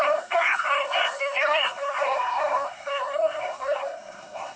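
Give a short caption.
A pack of beagles in full cry, many hounds baying at once as they run a scent line in a chase.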